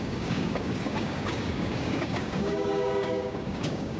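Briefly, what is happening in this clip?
Freight train of open-top hopper cars rolling past, steel wheels clicking over rail joints over a steady rumble.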